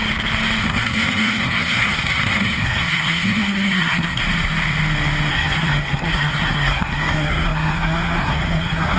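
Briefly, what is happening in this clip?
Citroën Saxo VTS 16V rally car's 1.6-litre 16-valve four-cylinder engine driven hard on a stage, the revs climbing and dropping again and again through gear changes and corners, over steady wind and road noise.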